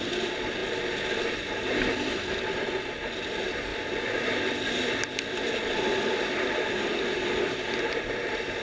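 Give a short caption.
Dirt bike engine running steadily while riding at speed, heard close up from the bike, with wind noise and the rattle and clatter of the bike over the track.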